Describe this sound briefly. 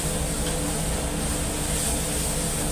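Steady loud machine drone of a commercial wok stove and kitchen ventilation, a low hum with hiss over it, and a few faint clicks of a metal spatula against the wok.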